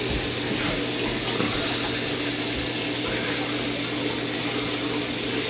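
Saltwater reef aquarium's water circulation: a steady rush of moving water under a steady low pump hum, with a briefly brighter hiss about one and a half seconds in.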